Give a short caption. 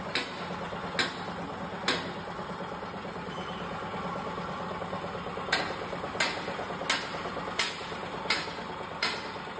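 A grain-cutting machine running with a steady hum.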